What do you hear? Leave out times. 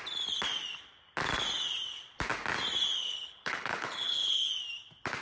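A 100-shot Saturn missile battery firing: a rapid stream of small whistling rockets, each a short whistle falling slightly in pitch, among many sharp cracks and pops, coming in bursts with brief lulls between them.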